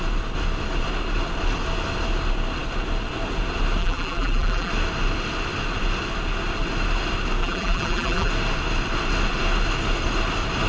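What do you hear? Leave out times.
Wind buffeting the microphone on a moving motorbike, a steady, loud rush with a constant engine hum underneath.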